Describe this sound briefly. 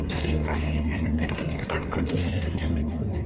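A person biting into and chewing a chicken sandwich: faint soft crunching and mouth sounds with scattered small clicks, over a low steady hum.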